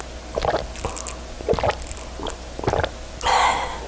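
Water gulped from a glass: three swallows about a second apart, then a short breathy exhale after drinking.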